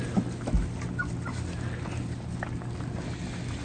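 Four-week-old goldendoodle puppies eating soft mush from a shared dish: faint lapping and smacking ticks, with a brief puppy squeak or two.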